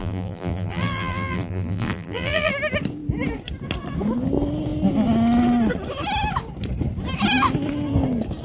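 Goats bleating: a series of separate quavering calls, some high and some deeper, a few seconds apart.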